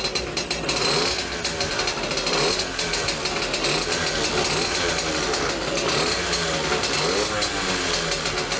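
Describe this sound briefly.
Small moped engine running steadily, its pitch wavering up and down as it is revved, while it drives a test of a newly fitted speedometer.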